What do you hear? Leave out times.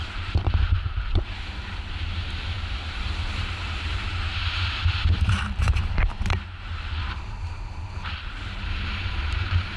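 Wind buffeting the microphone of a paraglider pilot's GoPro in flight: a steady low rumble with a rushing hiss, broken by a few sharp knocks.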